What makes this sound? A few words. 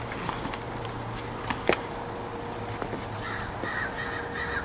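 crow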